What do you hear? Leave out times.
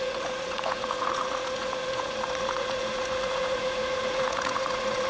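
Liquid pouring into a cup, with scattered crackling, over a steady hum.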